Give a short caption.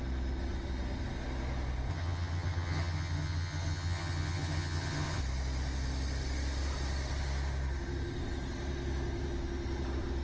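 Nissan Diesel KG48U truck crane's 12.5-litre PF6TB turbocharged, intercooled diesel engine running while the crane drives along the road, its note dropping and picking up again several times.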